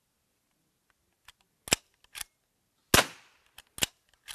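A Henry Pump Action Octagon .22 rimfire rifle fires one shot about three seconds in, a sharp crack with a short ring-out. Several sharp clacks of the pump action being worked come before and after it.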